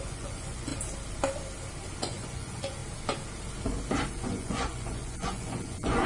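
A plastic spatula scraping and tapping a steel bowl as spice paste is emptied into a frying pan, with clicks about once a second over a low sizzle of the tomato mixture cooking. Near the end the spatula stirs and scrapes in the pan.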